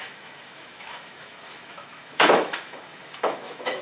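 Hand-handling knocks in an engine bay as bolts and tools are set down: a few light taps, then two louder clunks about a second apart.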